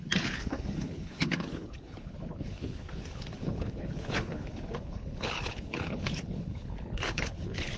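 Steady low rumble on a small fishing boat, with scattered knocks and clicks of handling.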